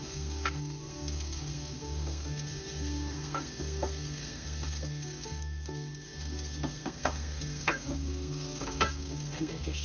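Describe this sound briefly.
Ginger frying in a little hot oil, sizzling and stirred with a spatula that clicks against the pan.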